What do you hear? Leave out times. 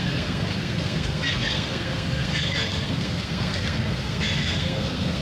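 Steady low outdoor rumble of background noise.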